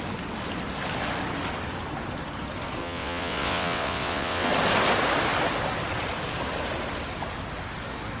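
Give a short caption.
Sea water washing and lapping against the shore over a low wind rumble.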